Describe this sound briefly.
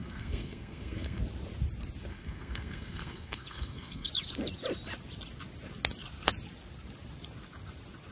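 Wood campfire crackling, with sharp irregular pops scattered throughout.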